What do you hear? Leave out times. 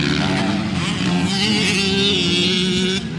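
Several motocross dirt bike engines running hard at once, their pitch repeatedly climbing and dropping as riders rev and shift gears.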